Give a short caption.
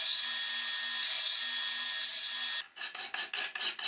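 Steel knife blank being shaped, in several cuts. First it is pressed against a running Bernardo BDSM 150N belt sander.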